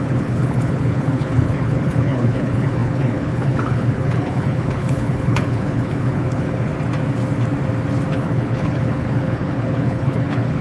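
Pork sausage frying in its own grease in a stainless steel pan, with scattered small pops and the scrape of a wooden spoon as flour is stirred in to make a roux, over a steady low hum.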